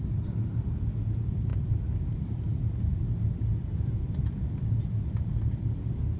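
Steady low rumble of a jet airliner's engines and rushing air, heard inside the passenger cabin during the descent to land.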